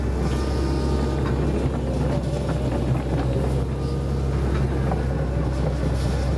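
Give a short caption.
Hitachi 110 hydraulic excavator's diesel engine running with a steady low drone as the machine works.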